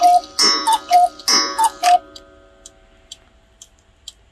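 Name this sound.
cuckoo clock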